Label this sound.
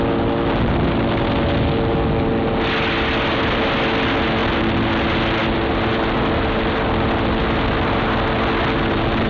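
microlight engine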